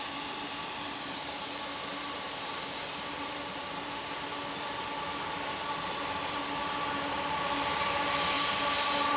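Approaching CSX freight train led by GE GEVO diesel locomotives. The engines run with a steady whine, and it grows steadily louder. From about seven and a half seconds in, rising wheel and rail noise joins it as the lead unit comes close.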